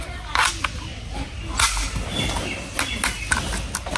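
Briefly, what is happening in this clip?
Plastic clicks and snaps from a yellow M11 spring-loaded toy dart pistol as its orange priming slide and trigger are worked by hand.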